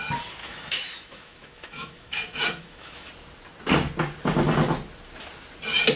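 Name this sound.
hacksaw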